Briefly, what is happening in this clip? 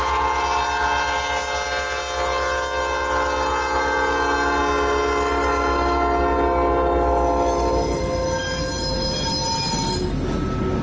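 The lead locomotive's air horn, an EMD SD70 diesel's, sounds for a grade crossing as the train approaches.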